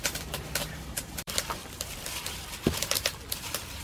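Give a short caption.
Plastic-gloved hand kneading marinated pork ears in a stainless steel bowl: rapid, irregular wet squelches and smacks of the meat with crinkles of the glove.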